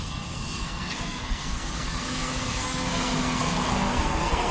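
Motor and propeller of a radio-controlled Seagull Models Cessna 208 Grand Caravan scale model running as the model flies past overhead. The sound grows louder, and its pitch slides down near the end as it passes.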